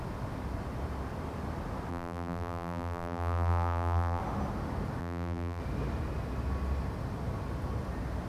Contención Island Day 18 inner north - Walking to the sounds of Contención Island Day 18 Friday January 22nd
The Poplars High Street woodbine Avenue Back High Street
A man goes to the solicitors
A couple walk by
despite its small blue coat
their whippet looks cold
Traffic is not really distinguishable
A herring gull chuckles
a crow calls
England, United Kingdom, 22 January 2021